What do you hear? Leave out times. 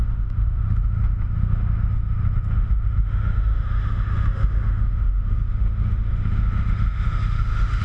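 Harley-Davidson motorcycle cruising at steady highway speed: a constant low engine rumble mixed with wind rush.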